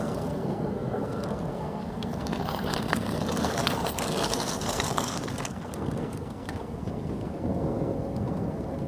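Wind rushing over the microphone, with a mountain bike passing close by in the middle, its tyres rolling over the gravel shoulder.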